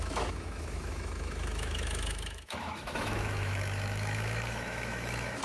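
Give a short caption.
Tractor diesel engine running steadily, an engine recording laid over the toys.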